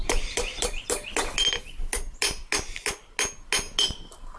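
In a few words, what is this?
hammer on anvil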